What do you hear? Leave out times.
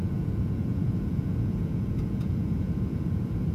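Steady cabin noise inside a Boeing 737-900ER: the even, low rumble of its CFM56-7B jet engines and airflow as heard from a passenger seat.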